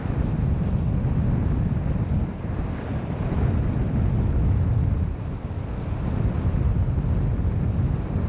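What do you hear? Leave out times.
Wind buffeting the microphone: a steady low rumble with no tone in it, easing slightly a few times.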